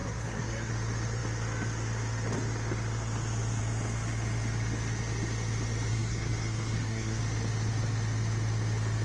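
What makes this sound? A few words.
train engine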